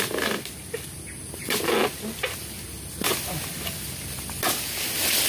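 Harvesting chisel on a long pole chopping into an oil palm's frond bases and fruit-bunch stalk: four sharp strikes about a second and a half apart.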